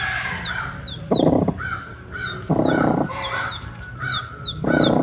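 A newly hatched chick peeping over and over in short high, falling chirps, about two a second. Four harsh, half-second cawing calls from another bird break in across it.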